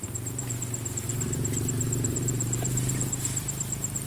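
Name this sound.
motor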